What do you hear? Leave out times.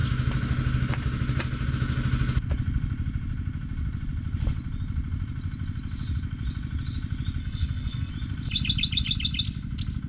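A small engine running steadily.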